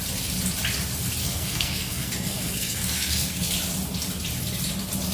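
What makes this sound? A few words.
water tap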